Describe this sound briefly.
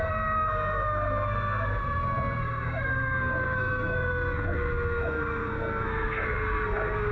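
Fire engine's mechanical siren heard from inside the cab.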